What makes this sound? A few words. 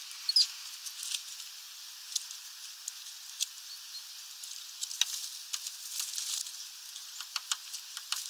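bird pecking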